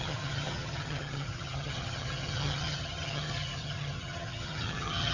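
Engine of a small homemade off-road tractor running under load as it drives through deep mud, its pitch rising and falling a little.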